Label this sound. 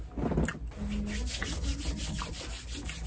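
food wrapper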